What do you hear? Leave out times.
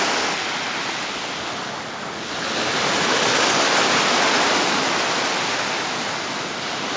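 Ocean surf washing onto the shore in slow, rising and falling surges.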